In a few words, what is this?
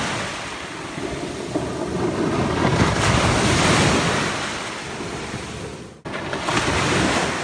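ocean waves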